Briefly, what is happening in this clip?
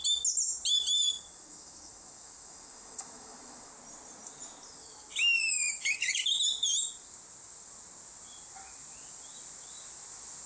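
Orange-headed thrush singing.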